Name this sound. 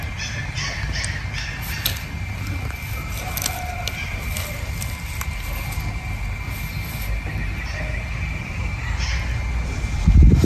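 outdoor ambience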